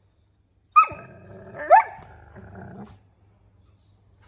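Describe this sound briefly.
Kangal puppies play-fighting.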